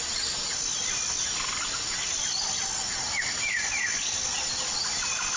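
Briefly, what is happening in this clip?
Birdsong over a steady, high, pulsing insect chirr.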